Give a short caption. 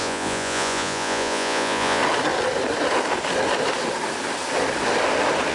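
Snowboard sliding and scraping over snow while riding downhill, a continuous loud rush mixed with wind buffeting the microphone.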